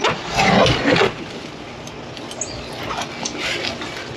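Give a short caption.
Keys jangling and scattered knocks, rattles and scrapes as a shed door is opened and shut and a mountain bike is handled.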